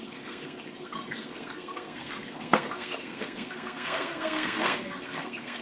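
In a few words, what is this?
room tone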